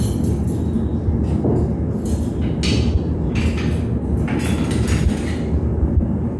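Scrap pizza dough being peeled and pulled up off a floured stainless steel worktable: a series of short scraping, rustling sounds, then two dull thumps near the end, over a steady low hum.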